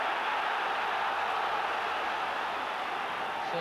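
Large football stadium crowd making a steady, loud noise that holds evenly throughout.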